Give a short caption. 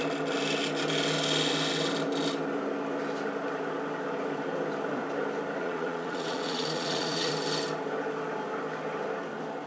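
Wood lathe motor running steadily while the spinning wood is sanded by hand, the abrasive rasping against it in stretches.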